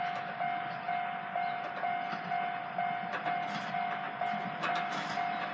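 Railway level-crossing warning bell ringing steadily, about two strokes a second, as a train approaches.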